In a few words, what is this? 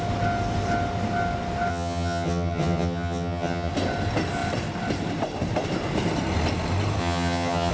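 train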